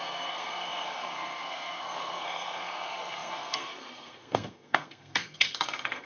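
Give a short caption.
Electric heat gun blowing steadily as it warms a phone's cracked screen glass before the glass is pried off.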